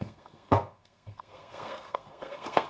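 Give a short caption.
Cardboard box being unpacked by hand: rustling and scraping of cardboard and paper packing, with scattered sharp knocks and clicks as the plastic strapping is cut away.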